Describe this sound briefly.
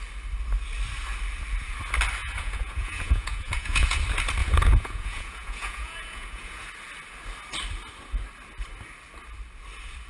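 Ice hockey play close to the camera on the rink: skate blades scraping the ice and sticks knocking, over a low rumble of wind and handling noise on the microphone.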